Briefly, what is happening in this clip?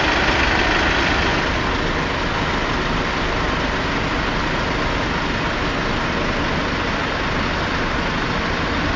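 Diesel engines of parked fire engines and ambulances running at idle, a steady mechanical running noise.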